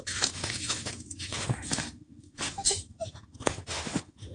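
Puppies scuffling about on a concrete path: irregular short scraping and rustling noises.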